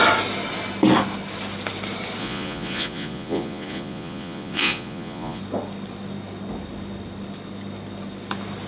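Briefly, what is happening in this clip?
Kitchen clatter of bowls and a pastry brush on a wooden board.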